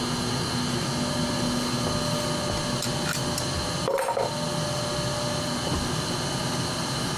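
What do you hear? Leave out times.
Hand hammer striking red-hot steel on an anvil while forging a carving gouge.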